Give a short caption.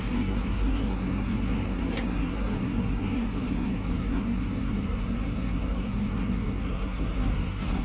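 JCB backhoe loader's diesel engine running steadily as the backhoe digs and loads earth, with a few faint knocks along the way.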